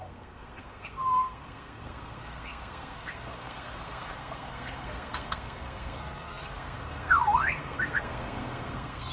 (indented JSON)
{
  "title": "Roskildevej, Frederiksberg, Denmark - Zoo birds and cars",
  "date": "2017-03-17 15:55:00",
  "description": "Diverse exotic bird songs recorded from outside the zoo. Passing cars behind the recorder.\nDivers chants d’oiseaux exotiques, capturé de l’extérieur du zoo. Bruit de trafic (rue frequenté, dérrière l’enregistreur)",
  "latitude": "55.67",
  "longitude": "12.52",
  "altitude": "22",
  "timezone": "GMT+1"
}